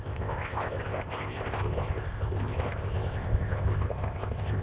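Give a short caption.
Steady outdoor noise of wind and water, with a constant low rumble and irregular swells.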